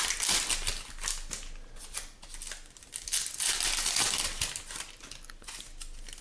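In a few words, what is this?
card pack wrapper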